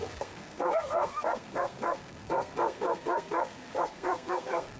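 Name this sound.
dog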